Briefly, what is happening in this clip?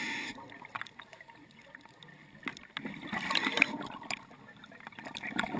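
Underwater breathing of a scuba diver.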